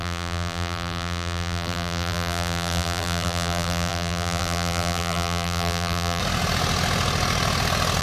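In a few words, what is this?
tractor engine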